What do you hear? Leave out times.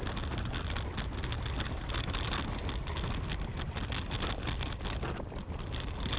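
Wind buffeting the microphone of a camera on a dog-drawn dryland rig as a team of Siberian huskies pulls it over rough grass. Throughout, the rig rattles and knocks irregularly over the bumps.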